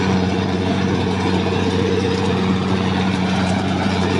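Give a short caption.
Caterpillar D6R XL crawler bulldozer's diesel engine running steadily as the machine creeps forward, a constant low drone with a fainter higher whine that slowly wavers up and down.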